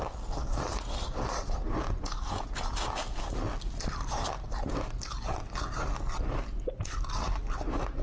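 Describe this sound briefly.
Close-miked crunching and chewing of crushed ice by the spoonful, with dense rapid crunches throughout.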